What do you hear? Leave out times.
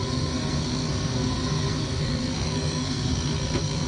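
Frigidaire Nordyne gas furnace running on heat with its new gas valve: a steady hum and rush from the inducer motor and the lit burners.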